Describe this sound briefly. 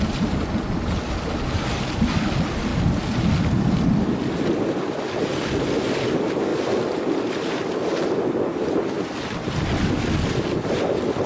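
Wind buffeting the microphone over the steady wash of sea against a small fishing boat's hull at sea.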